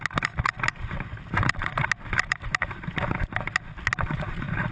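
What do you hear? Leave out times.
Mountain bike ridden fast on a dirt forest trail: rapid, irregular rattling and knocking as the bike jolts over the rough ground, over a steady rush of tyre and wind noise.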